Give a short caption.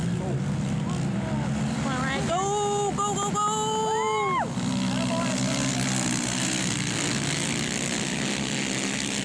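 Several racing quad ATV engines running and revving together as the pack laps the ice track, with spectators' voices calling out over them at times.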